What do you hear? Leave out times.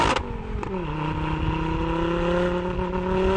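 Exhaust of a tuned Ford Focus RS Mk2's turbocharged five-cylinder engine, picked up by a microphone on the rear diffuser.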